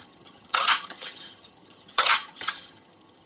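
Stampin' Up hexagon paper punch cutting hexagons out of white cardstock: a sharp click-clunk with each press, three punches about a second and a half apart.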